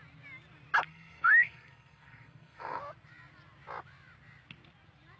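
Grey francolin (teetar) calling: a few short, sharp notes spaced about a second apart, with a loud rising whistled note about a second in and rougher notes near the middle.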